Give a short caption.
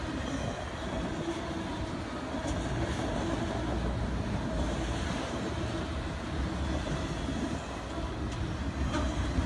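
Freight train of autorack cars rolling past: a steady rumble of steel wheels on rail.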